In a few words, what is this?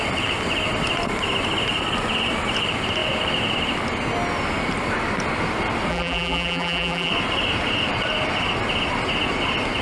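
insect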